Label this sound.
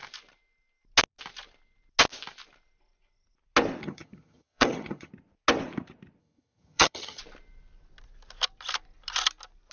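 rifle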